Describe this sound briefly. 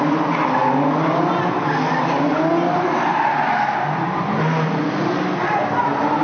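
A car doing donuts or drifting.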